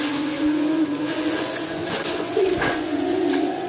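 Paper gift bag and tissue paper rustling as hands dig inside, with a few sharp crinkles a couple of seconds in, over a steady low hum.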